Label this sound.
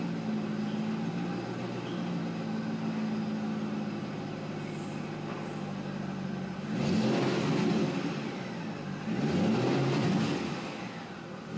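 car engine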